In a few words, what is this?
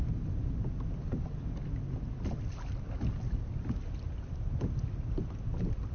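wind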